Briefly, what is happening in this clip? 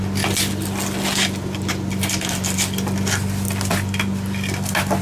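A small dog playing with a white plastic ring from a washing machine, knocking it about, biting it and scraping it over cardboard and concrete: irregular clicks and clatters throughout.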